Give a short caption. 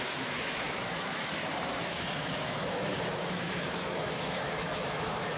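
Northrop F-5E Tiger II fighter jets taxiing past one after another, their twin General Electric J85 turbojets running at low taxi power: a steady rushing jet noise with a high whine.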